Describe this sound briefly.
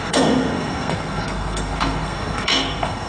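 Sharp metallic clicks and clanks, about nine of them at uneven intervals, from the steel parts of a manual hydraulic drum lifter (clamp, frame and handle) being handled with an oil drum in its clamp.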